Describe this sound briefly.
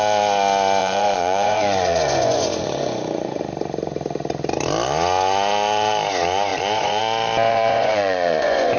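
Large two-stroke chainsaw ripping lengthwise through bengkirai hardwood.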